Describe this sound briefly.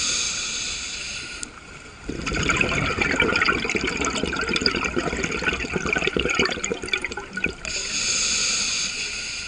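Scuba diver breathing through a regulator underwater.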